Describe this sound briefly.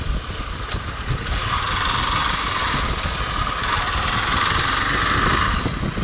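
Hero XPulse 200 fuel-injected single-cylinder engine running as the motorcycle rides along a rough dirt forest trail, heard from the rider's seat, with a dense, uneven rumble.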